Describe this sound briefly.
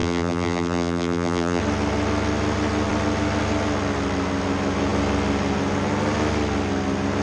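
Air Conception Nitro 200 paramotor's two-stroke engine and propeller running steadily in flight.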